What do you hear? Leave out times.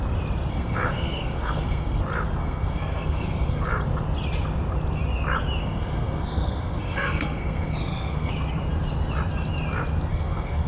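Hooded merganser hen and ducklings calling on the water.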